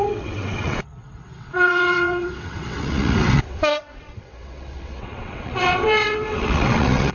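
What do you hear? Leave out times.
British passenger trains' two-tone horns sounding more than a dozen short blasts in quick succession, each a single note or a high-low pair. Between some blasts comes the rush of a train passing at speed.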